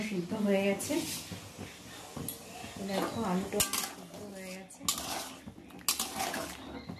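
Long metal spatula stirring potatoes boiling in water in an aluminium wok, striking and scraping the metal pan in a handful of separate clinks.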